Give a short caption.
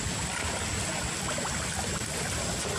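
Water splashing and sloshing in short bursts as macaques swim and paddle against a stone pond edge, over a steady low rumble and a thin, steady high tone.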